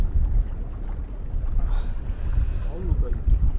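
Wind buffeting the microphone: a low, gusty rumble, with a faint high whine about halfway through.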